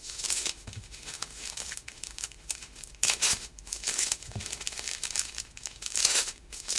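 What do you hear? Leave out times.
Foil wrappers of 2019 Bowman baseball trading-card packs crinkling and tearing as packs are ripped open by hand, in short irregular bursts.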